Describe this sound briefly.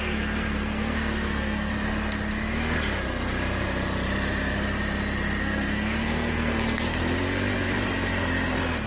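Can-Am Outlander XMR 850 ATV's V-twin engine running under varying throttle while riding.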